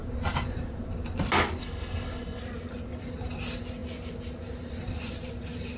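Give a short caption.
Chicken drumsticks being coated in breadcrumbs: faint rustling and rubbing.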